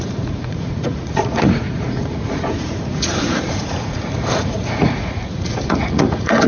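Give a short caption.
Car hood being unlatched and opened: a few sharp clunks and knocks.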